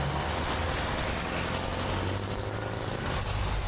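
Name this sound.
vehicle horn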